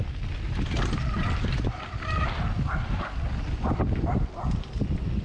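Wind buffeting the microphone and the knocks and rattles of a bicycle riding over rough trail, with a few brief high-pitched squeals or cries about one and a half seconds in.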